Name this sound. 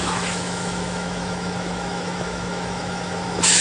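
train car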